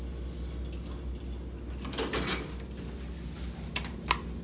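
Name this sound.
elevator door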